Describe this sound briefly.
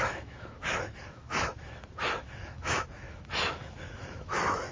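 A man breathing hard from exertion.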